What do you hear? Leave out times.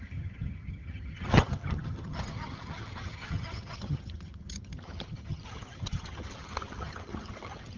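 Handling noise on a chest-worn camera.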